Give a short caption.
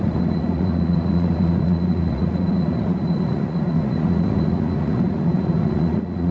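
Steady mechanical drone of rooftop air-cooled condenser units running, their fans making a constant low hum with a thin steady high whine over it.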